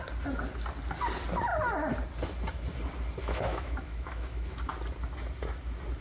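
Doberman puppies about two and a half weeks old whimpering: short high squeaks that fall in pitch, one at the very start and a cluster of several about one and a half to two seconds in. Small scuffling clicks of paws on towel and carpet run underneath, with one sharp tap about three and a half seconds in.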